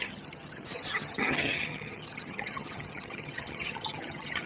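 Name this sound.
fishing reel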